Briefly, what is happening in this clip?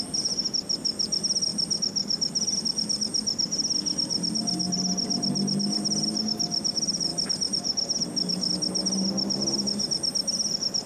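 Insects trilling in a steady high, continuous chirr that breaks off briefly a few times.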